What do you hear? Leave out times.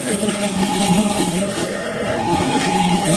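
Railway level-crossing warning alarm repeating an even two-note signal, a higher tone alternating with a lower one. It sounds over the running rumble and wheel noise of a passing electric commuter train (KRL).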